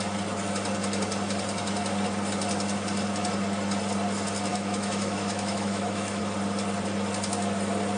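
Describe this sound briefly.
Metal-cutting bandsaw running on its high speed setting, the blade sawing through a cast aluminium alloy car wheel rim. It makes a steady motor hum under the continuous rasp of the blade teeth in the aluminium.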